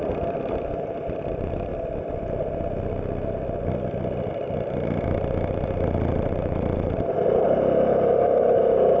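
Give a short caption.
Aprilia SportCity scooter's engine with road and wind noise while riding.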